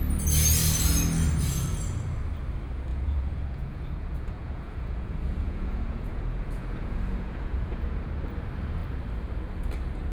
台北市中山區中吉里 - walking in the Street
Walking in the small streets, Traffic Sound, Binaural recordings, Zoom H4n+ Soundman OKM II
Taipei City, Taiwan, 20 January 2014, 16:19